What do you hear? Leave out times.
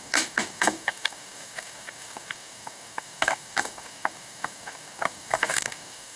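Irregular sharp clicks and light knocks, several in quick clusters, from a camera being handled and repositioned over a tabletop.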